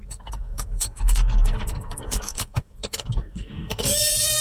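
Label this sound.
electric screwdriver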